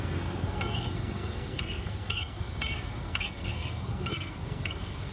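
Metal spatula striking and scraping a hot griddle while vegetables fry and are mixed: short ringing clinks about twice a second from about one and a half seconds in, over a steady low hum.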